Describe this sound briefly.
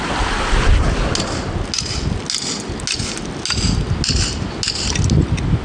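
Steel chisel driven into rock with a hand hammer, cutting around a fossil.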